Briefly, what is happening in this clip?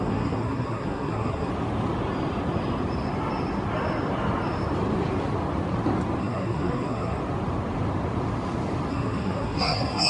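Juvenile Japanese sparrowhawk calling in runs of high, rapidly repeated notes.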